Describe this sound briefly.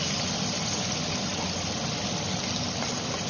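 Breaded chicken deep-frying in a pan of hot oil: a steady sizzle with a low hum underneath.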